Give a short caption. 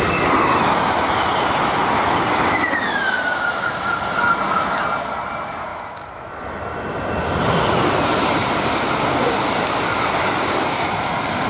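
High-speed trains passing at speed, one after another: each pass is a rising and fading rush of air and wheel noise, and one carries a falling whine as it goes by. The last pass is a Renfe AVE high-speed train.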